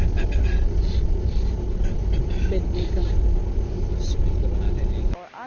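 A car driving over a rough dirt track, heard from inside the cabin as a loud, heavy low rumble of engine and road. It cuts off suddenly near the end.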